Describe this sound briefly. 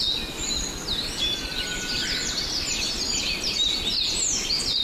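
A chorus of small birds chirping and twittering.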